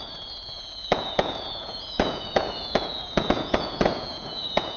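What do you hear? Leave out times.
Fireworks display.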